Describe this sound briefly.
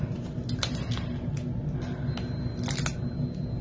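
Small, irregular clicks and light paper rustles as adhesive foam dimensionals are peeled off their backing sheet and pressed onto a paper tag, over a steady low hum.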